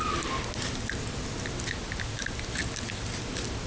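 Shiba Inu puppy chewing and biting on a dried beef tendon, a quick irregular series of sharp crunching clicks as her teeth work the tough end.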